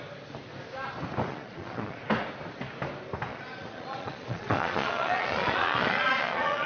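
Cage-side sound of a live MMA bout: voices from the crowd and corners shouting, building from a little over four seconds in, over a few sharp thuds from the fighters, the loudest about two seconds in.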